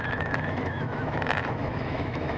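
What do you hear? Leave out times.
Zierer Tivoli family coaster train running along its steel track: a steady rumble of wheels and rattling cars with scattered clicks and knocks, mixed with wind on the microphone.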